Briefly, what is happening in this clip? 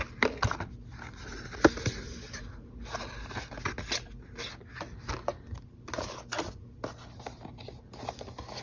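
Hands handling paper and plastic packaging: a card in a plastic sleeve, a white cardboard box opened and its flaps folded, a foil packet. An irregular run of rustles, scrapes and crinkles with scattered sharp clicks.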